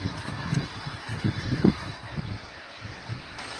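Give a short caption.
Loud, irregular low rumbling from rubbing and knocking against the microphone.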